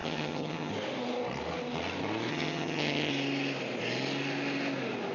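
Kamaz Dakar rally truck's diesel engine revving hard in quick rises and drops, then holding high revs for about a second midway through and again near the end.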